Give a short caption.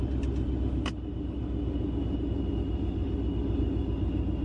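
Coyote 5.0 L V8 in a swapped Mustang, breathing through a Corsa Xtreme exhaust, idling loud and steady just after being started, with a deep rumble and no revving. A faint high steady whine sits over it.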